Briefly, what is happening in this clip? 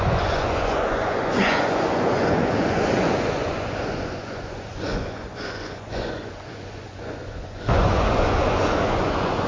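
Wind buffeting the microphone over surf on a beach, with knocks and rustles of fishing gear being handled, including a white plastic box.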